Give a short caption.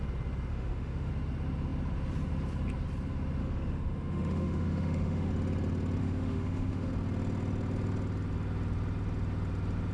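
Harley-Davidson Sport Glide's Milwaukee-Eight 107 V-twin running steadily, its engine note rising and falling a few times with the throttle.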